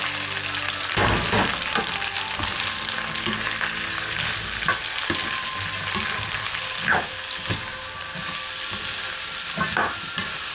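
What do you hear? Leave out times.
Onions, garlic and celery sizzling in hot oil in a pan while being stirred, with a steady hiss and several sharp knocks against the pan.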